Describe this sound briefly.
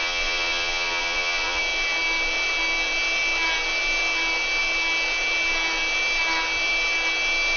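Small electric rotary carving tool running with a steady whine as it grinds away a knuckle of Japanese maple wood.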